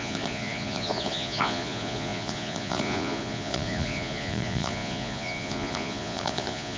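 Near-quiet outdoor ambience: faint, distant birdsong with short chirps, and a scattered series of sharp clicks and ticks, several in quick succession near the end.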